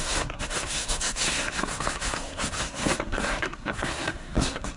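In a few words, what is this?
heat gun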